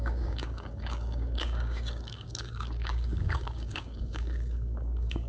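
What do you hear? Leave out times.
Close-miked chewing and biting of a person eating egg biryani by hand, many small mouth clicks and crunches, with fingers working the rice on a glass plate. A steady low hum runs underneath.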